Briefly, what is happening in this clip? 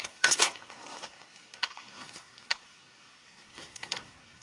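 Firewood burning in a metal fire pit, crackling and popping as a small electric fan blows air onto the coals.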